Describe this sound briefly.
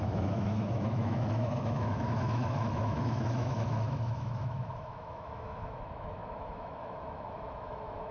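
Stadtbahn light-rail train running past on street track.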